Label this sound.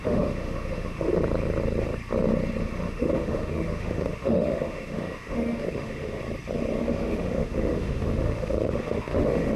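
cat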